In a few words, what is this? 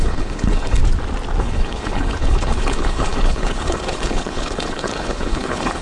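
blowtorch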